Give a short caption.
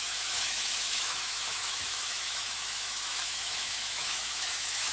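A few sharp utensil clinks.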